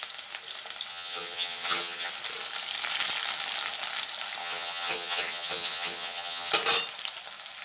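Sliced onions sizzling and crackling in hot mustard oil in a metal kadai while a steel spatula stirs and scrapes them against the pan, with one louder scrape about six and a half seconds in. The onions are being lightly fried just until soft.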